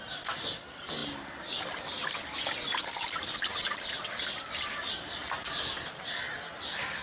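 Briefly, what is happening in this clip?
Raw mutton pieces being washed by hand in a plastic bucket of water: irregular splashing, sloshing and dripping as the meat is rubbed and lifted from the water.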